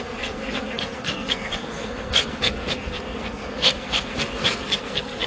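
Honeybees buzzing in a steady hum over an open hive, with a scatter of short sharp ticks, several a second.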